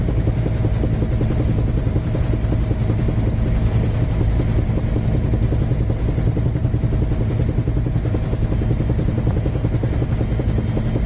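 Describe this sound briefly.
Steady, loud engine and rotor drone of a light aircraft in cruise flight, heard from inside the cabin, with no change in pitch or power.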